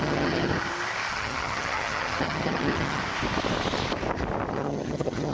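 Wind buffeting the microphone and the hiss of snow scraping under the camera operator's edges while riding downhill; the hiss drops off about three and a half seconds in as the rider slows to a stop, leaving a lower rumble.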